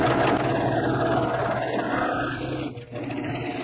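Domestic electric sewing machine stitching a seam through two layers of quilting cotton, running steadily with a brief dip about three seconds in.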